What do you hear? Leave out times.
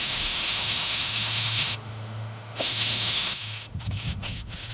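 Hand-sanding the cast-iron deck of a Toyota 1KZ-TE diesel block with 180-grit wet-and-dry paper on a sanding block, worked in circular strokes to clean up the block top. It is a steady abrasive hiss, broken by several brief pauses.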